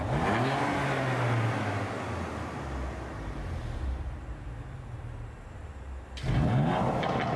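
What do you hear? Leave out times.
BMW M2 Competition's twin-turbo 3.0-litre straight-six on its stock exhaust, revved in place and heard from behind the car.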